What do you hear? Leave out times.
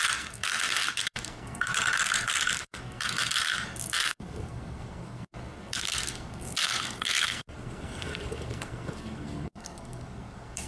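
Loose round beads clattering as handfuls are dropped from the hand back into a compartment of a plastic bead organizer box. The rattling comes in about five separate bursts, with quieter gaps between.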